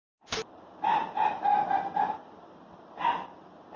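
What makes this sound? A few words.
marker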